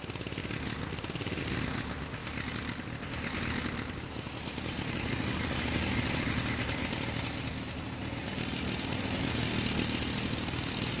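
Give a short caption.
An engine running, swelling and easing off in waves.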